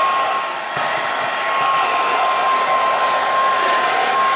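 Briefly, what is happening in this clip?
Handheld blow dryer blowing steadily with a high whine, heat-shrinking plastic wrap around a gift tray.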